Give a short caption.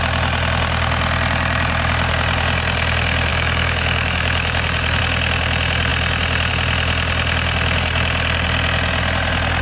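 Diesel engine of a 16 kVA standby generator running steadily at constant speed, a strong low hum with a rattly mechanical clatter over it.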